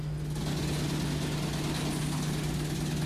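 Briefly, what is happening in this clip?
Electric-motor-driven drum wood chipper running with a steady hum.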